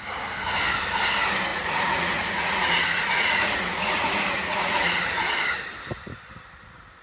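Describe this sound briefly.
Electric passenger train passing close by at speed: wheels rumbling and clicking on the rails under a steady hum.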